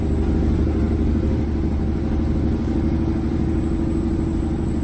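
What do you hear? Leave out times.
Kenworth semi truck's straight-piped diesel engine pulling hard as the truck accelerates onto a highway.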